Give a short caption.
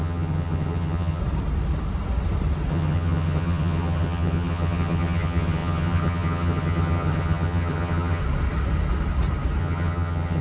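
Steady engine and road drone inside the cab of a Mercedes-Benz OH 1626 NG coach running at highway speed.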